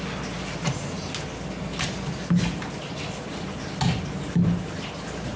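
Knocks on a wooden cutting board as a whole olive flounder is handled and cut behind the head with a kitchen knife: a few light taps, then three sharp, loud knocks about two and a half, four and four and a half seconds in.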